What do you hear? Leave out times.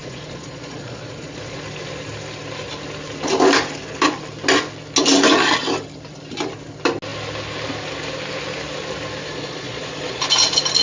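A metal slotted spoon scrapes and clinks against an aluminium pressure cooker as thick carrot halwa is stirred, in several short bouts, over a faint steady sizzle from cooking in ghee.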